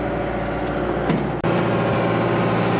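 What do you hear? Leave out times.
John Deere 120 excavator's diesel engine running steadily as the machine is tracked onto a lowboy trailer.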